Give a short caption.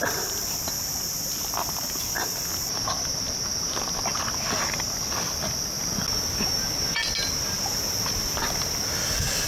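Insects buzzing steadily at a high pitch.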